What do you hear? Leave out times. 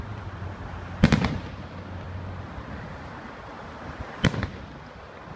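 Aerial fireworks shells bursting overhead.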